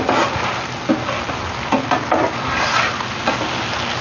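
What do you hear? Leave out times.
Metal spatula scraping and clacking on a Blackstone flat-top griddle while stir-frying noodles and vegetables, with a dozen or so sharp scrapes and clicks over a steady sizzle.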